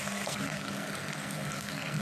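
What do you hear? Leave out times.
Sliced onions frying in a saucepan, a steady sizzle with the knocks and scrapes of a wooden spoon stirring them as they caramelise and start to brown.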